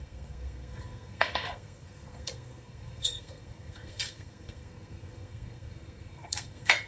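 Clutch pressure plate being positioned by hand against the flywheel, its steel cover giving a series of separate metallic clinks and knocks, with a louder double knock near the end.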